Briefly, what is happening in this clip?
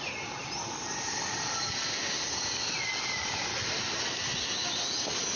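Forest ambience.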